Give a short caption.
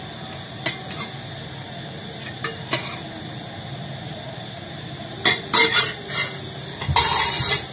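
Metal ladle clinking and scraping against a steel pressure cooker and a small steel bowl while serving a thick curry. The clinks come one at a time.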